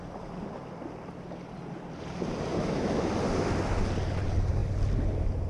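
Small surf washing up a sandy beach, with wind buffeting the microphone; the rush of water swells louder about two seconds in and eases off near the end.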